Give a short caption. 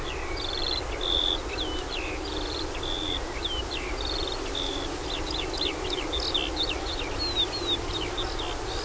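Eurasian skylark singing on and on, a fast, unbroken stream of high chirps and trills, over a low steady rumble of distant traffic.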